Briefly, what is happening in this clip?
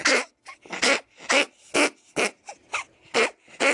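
Ferret coughing.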